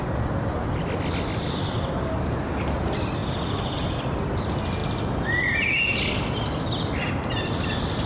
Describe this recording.
old hospital, birds, in the distance the noise of the city, people walking, motorcycle, and car, Captaation : ZOOMh4n